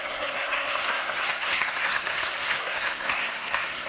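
Audience applauding in a hall, a dense steady clapping that begins to thin out near the end.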